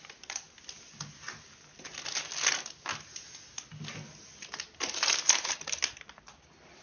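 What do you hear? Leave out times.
Thin plastic balloon packaging crinkling and rustling in irregular bursts as hands open a packet and pull out handfuls of latex balloons.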